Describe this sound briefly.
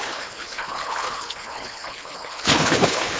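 Caiman splashing in river water.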